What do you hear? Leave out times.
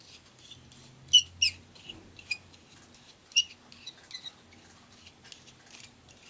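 Clear plastic salt grinder being handled.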